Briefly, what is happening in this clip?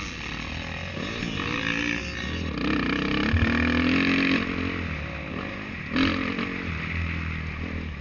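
Dirt bike engine revving up and falling off again and again as it is ridden around a motocross track, heard from the rider's helmet camera with wind rush and rattle.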